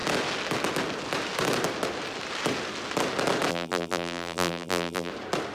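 New Year's Eve fireworks and firecrackers going off in great numbers: a loud, dense, unbroken crackle of overlapping bangs, with sharp cracks several times a second.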